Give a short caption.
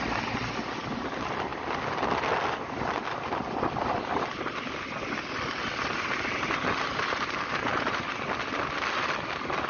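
Riding on a motorbike in traffic: the engine runs under wind rushing over the microphone.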